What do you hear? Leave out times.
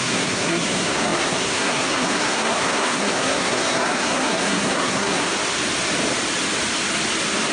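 High-pressure car-wash wand spraying water onto a car and the wet concrete floor: a steady hiss of spray and splashing that swells and eases a little as the jet moves.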